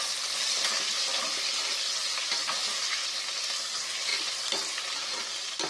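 Onions frying in hot ghee in a pot, sizzling steadily, while a spoon stirs them, with a few sharp clicks of the spoon against the pot.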